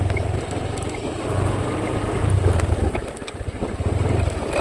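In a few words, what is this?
scooter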